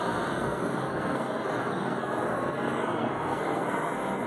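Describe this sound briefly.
Single-rotor helicopter flying overhead, its engine and rotors making a steady, dense noise.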